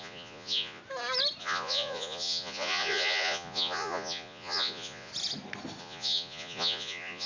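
A goat bleating several times, the longest call about two and a half seconds in, wavering strongly. Small birds chirp in short high notes throughout.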